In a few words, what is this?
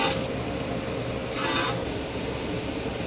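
table saw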